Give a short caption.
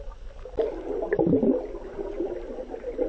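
Muffled underwater sound picked up by a camera below the surface: gurgling water movement and bubbles.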